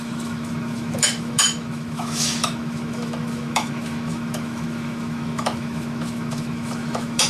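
A metal utensil stirring seasoned canned tuna in a small ceramic bowl, with about a dozen irregular clinks and scrapes against the bowl. Under it runs the steady low hum of an air fryer.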